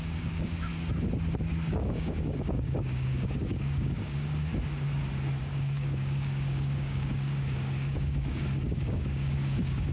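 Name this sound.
boat engine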